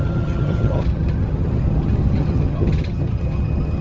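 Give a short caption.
Shuttle bus running, heard from inside the passenger cabin: a steady low rumble of engine and road.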